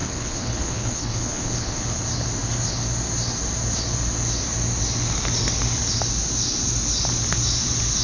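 Insects chirping in a steady rhythm of high-pitched pulses, about two a second, over a low steady rumble. A few faint clicks in the middle come from the dog gnawing a block of ice.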